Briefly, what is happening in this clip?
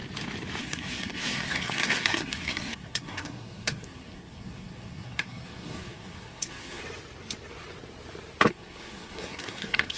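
Metal spoon stirring and scraping inside an aluminium camping pot.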